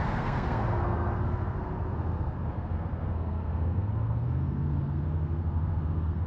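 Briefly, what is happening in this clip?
Car driving on a city road: steady engine and tyre noise.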